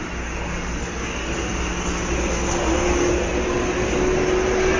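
A motor vehicle's engine running, a steady hum over a low rumble that grows louder and rises slightly in pitch from about one and a half seconds in.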